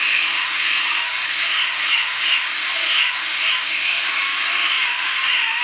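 Angle grinder running with a carving disc, grinding out the hollow of a wooden bowl: a steady whine whose pitch dips and wavers a little near the end as the disc is pressed into the wood.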